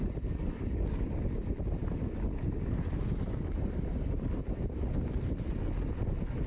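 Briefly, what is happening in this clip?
Wind buffeting an action-camera microphone and mountain-bike tyres rumbling over dry, loose dirt on a trail descent, with frequent small knocks and rattles from the bike.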